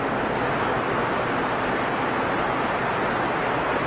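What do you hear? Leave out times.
O scale model trains rolling along the track: a steady, even running noise of wheels on rails with no distinct clicks or changes.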